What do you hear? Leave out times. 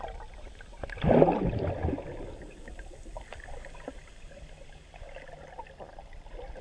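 Muffled underwater water noise heard through a submerged camera.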